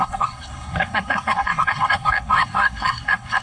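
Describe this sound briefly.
Goose calling.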